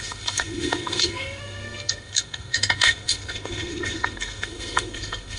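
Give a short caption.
Sharp clicks and scrapes of a screwdriver prying apart plastic electrical wall sockets and switches.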